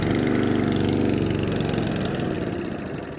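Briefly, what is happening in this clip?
Small petrol engine of an Atco Balmoral cylinder lawnmower running steadily.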